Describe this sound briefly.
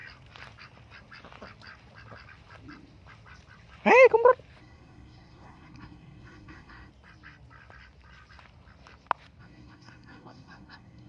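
A flock of domestic ducks quacking softly and chattering in quick, repeated calls.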